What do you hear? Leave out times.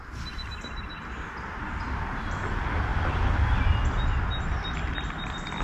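Outdoor riverbank ambience.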